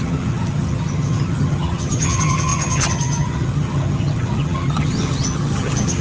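Small birds chirping: a short high trill about two seconds in, then several quick, high, rising chirps, over a steady low background hum.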